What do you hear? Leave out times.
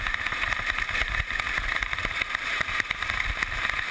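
Drift trike coasting fast downhill on asphalt: a steady rush of wheel and road noise with wind buffeting the camera microphone in an irregular low rumble.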